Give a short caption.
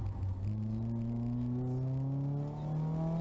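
VW Lupo GTI rally car's 1.6-litre four-cylinder engine heard from inside the cabin: low and off the throttle through a slow corner.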